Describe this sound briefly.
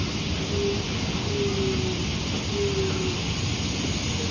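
Cicadas droning steadily in a summer chorus.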